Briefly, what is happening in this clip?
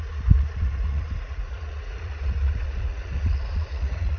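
Water from an electric bilge pump spraying through the PVC spray bar into a highbanker's hopper and running down the sluice, a steady hiss. Under it is an irregular low rumble with short thumps, which is louder than the water.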